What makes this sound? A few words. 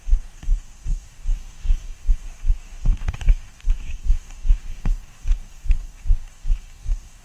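mountain bike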